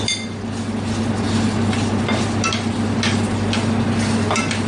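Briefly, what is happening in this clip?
Caramel bubbling in a stainless steel pot as sliced bananas are stirred through it.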